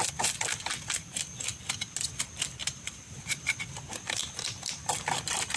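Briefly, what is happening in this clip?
A knife scraping the scales off a freshly caught fish on a styrofoam board, in runs of quick scratchy strokes with short pauses.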